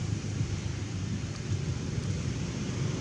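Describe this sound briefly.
Steady low rumbling noise with a fainter hiss above it, unchanging throughout.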